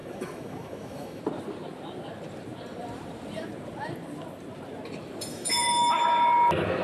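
Loud arena crowd noise with shouting during a boxing round. About five and a half seconds in, the end-of-round bell rings out clearly for about a second, ending the round.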